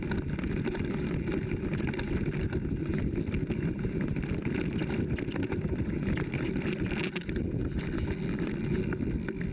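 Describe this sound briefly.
Vehicle driving fast along a rough dirt forest track: a steady, heavy low rumble of engine and running gear.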